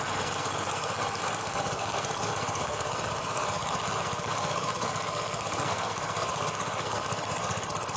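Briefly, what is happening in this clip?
VST Shakti 130 DI power tiller's single-cylinder diesel engine running hard under load while tilling the soil, a steady fast knocking clatter.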